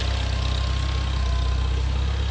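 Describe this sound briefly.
Engine of a vehicle hauling a trailer load of scrap lumber, running steadily with a deep rumble and a faint wavering whine above it.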